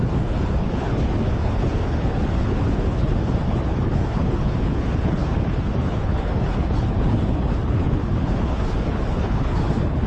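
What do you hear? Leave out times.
Steady road and wind noise of a Tesla Model Y Long Range driving at a constant pace: a loud, even rush of tyres and air with no engine note.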